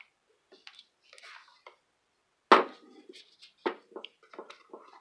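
Scattered metal clicks and knocks from the jack handle being worked off the release valve of a Torin Big Red hydraulic floor jack. The loudest knock comes nearly three seconds in, with another just before four seconds.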